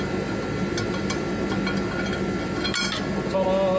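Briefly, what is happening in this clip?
Steady background hum throughout, with a few light metallic clicks from hand tools on the transmission's bell-housing bolts under the car.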